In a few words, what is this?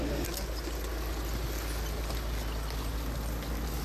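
rumble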